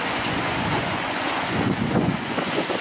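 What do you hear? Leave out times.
Fountain water splashing in a steady rush.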